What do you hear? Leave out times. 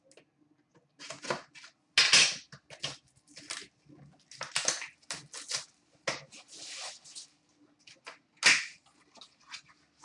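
Plastic wrapping of an Upper Deck Premier hockey card box and pack being torn open and crumpled by hand: a long run of short, irregular crinkling rips and rustles. A faint steady hum runs underneath.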